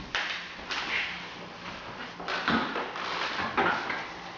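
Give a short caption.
An applicator pad on a pole swishing in irregular strokes over sanded bare hardwood as floor finish is spread.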